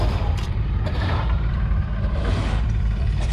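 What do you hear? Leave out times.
Bricklaying: a steel trowel scraping and tapping on mortar and clay bricks as they are laid, with sharp clicks.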